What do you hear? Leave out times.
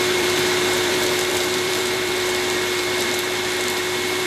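Vintage Morphy Richards Handy cylinder vacuum cleaner switched on and running with a steady whine over the rush of suction as it picks up dry dirt from a carpet in two passes.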